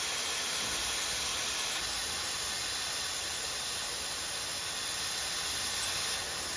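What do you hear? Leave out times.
Oxy-fuel cutting torch on a profile-cutting machine hissing steadily as it cuts a 30-degree weld bevel along a steel plate.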